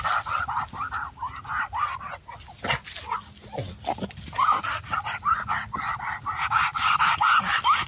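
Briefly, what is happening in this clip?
American Pit Bull Terrier panting hard and fast, with high whines, while straining at its chain.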